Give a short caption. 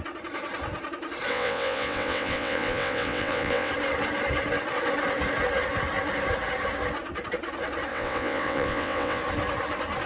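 Wood lathe running steadily while a hand-held turning tool cuts the spinning coconut palm wood, a steady motor hum under a rough scraping of the cut, broken by several very short drop-outs.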